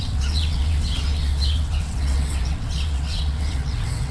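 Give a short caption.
Small birds chirping in many short, high notes, over a low steady rumble.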